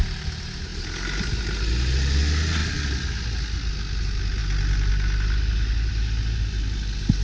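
Land Rover Defender pickup's engine pulling steadily as the truck crawls through deep snow. A low rumble with a steady hiss over it, growing a little louder about a second in.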